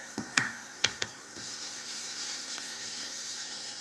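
Blending brush dabbed on cardstock: a few short taps, then from about one and a half seconds in, a soft steady rubbing as black ink is worked around an embossed image.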